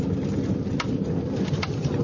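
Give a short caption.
Steady rumble and rattle of a horse-drawn railway wagon's wheels rolling along the rails, with scattered sharp clicks.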